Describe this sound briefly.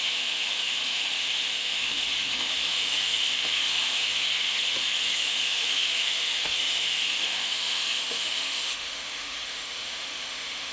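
Raw chicken pieces going into hot sunflower oil in a pan and frying.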